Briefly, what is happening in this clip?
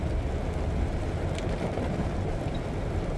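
Steady road traffic noise.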